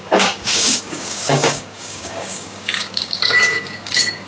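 Ceramic bowls and a spoon being handled: two firm knocks in the first second and a half, then lighter clinks of the spoon against the bowl with a faint ring near the end.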